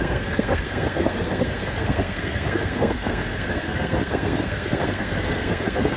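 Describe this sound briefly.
Long-tail boat engine running steadily, its dense rapid firing underneath a steady high whine.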